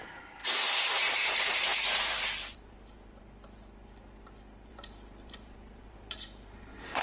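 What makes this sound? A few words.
metal parts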